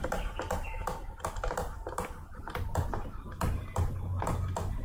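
Stylus tapping and clicking on a writing tablet as words are handwritten: an irregular run of sharp clicks, several a second.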